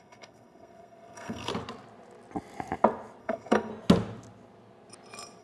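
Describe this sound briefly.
Clinks, clicks and knocks of metal parts being handled as an aluminium CNC router spindle mount is fitted to its spacer with pins and bolts.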